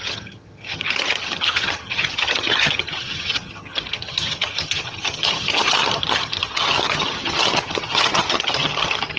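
Plastic courier mailer bag crinkling and rustling in a dense run of sharp crackles as it is opened and handled by hand, with a brief lull about half a second in.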